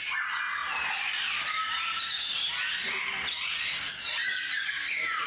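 Many caged parrots and parakeets calling at once: a dense chorus of overlapping squawks and screeches that rise and fall in pitch.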